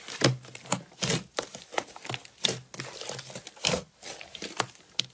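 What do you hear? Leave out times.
Thick, glossy slime squeezed and pressed by hand, giving a fast, irregular run of sticky clicks, squelches and popping air pockets.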